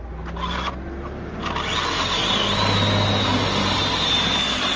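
Power saw running as it cuts through the trunk of a thuja at its base, a steady high whine over a low hum. It eases off twice in the first two seconds, then runs on evenly.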